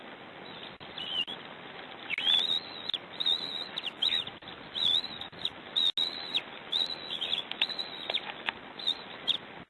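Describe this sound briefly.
White-tailed eagle chicks peeping as they beg while being fed.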